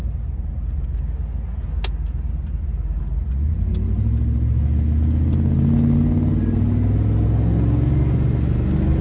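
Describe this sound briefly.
Pontiac Firebird Formula Firehawk's 5.7-litre LT1 V8 idling loudly at the rear of the car.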